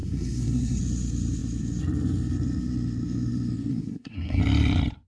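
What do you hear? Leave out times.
Farm animal calls: a run of short bleating calls, one with a strong wavering tremble.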